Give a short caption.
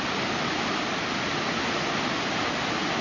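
Burney Falls waterfall pouring into its plunge pool: a loud, steady rush of falling water.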